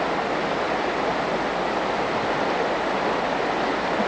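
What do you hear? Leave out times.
Steady rushing of a fast river current flowing past rocks.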